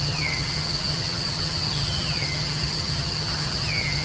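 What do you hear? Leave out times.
Outdoor ambience: a steady high insect drone over a low steady rumble.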